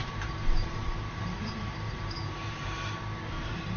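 Steady low mechanical hum in the room, with a few short knocks and rustles of a wig and costume being handled; the loudest knock comes just under a second in.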